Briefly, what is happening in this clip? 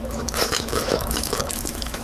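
Close-miked eating sounds: a mouthful of enoki mushrooms and noodles from spicy budae-jjigae (Korean army stew) being bitten and chewed, with irregular wet, crunchy clicks.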